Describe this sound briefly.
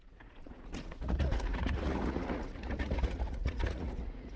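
Mountain bike ridden down a rough dirt trail: tyres rolling over dirt and roots with constant rattling and clattering of the bike over bumps, with a heavy low rumble.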